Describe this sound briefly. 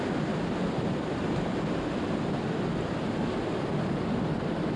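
Shallow river rapids rushing over rocks and gravel around an inflatable kayak.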